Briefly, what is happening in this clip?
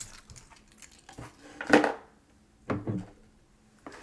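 Close-up ASMR trigger sounds: hard items being tapped, set down and handled, in about a dozen irregular clicks and knocks with brief scrapes and rustles between them.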